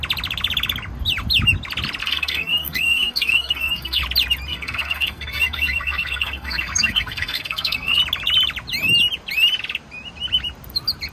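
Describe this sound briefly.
Pet canaries singing.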